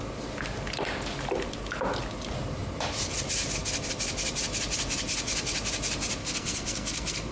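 A wooden spoon knocks three or four times against the frying pan as crushed garlic goes into the soup. Then comes a rapid, even rattle of salt being shaken into the pan, about eight shakes a second for some four seconds.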